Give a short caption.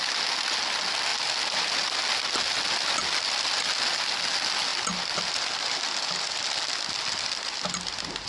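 Wings of a huge flock of racing pigeons flapping at once as they take off at a mass release: a dense, steady rush of wingbeats that sets in at once.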